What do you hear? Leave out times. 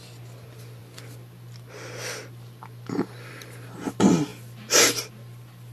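A person breathing and sniffing through the nose: soft breaths.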